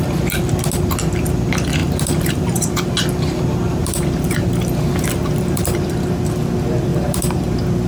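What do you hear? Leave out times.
Gum chewing close to the microphone.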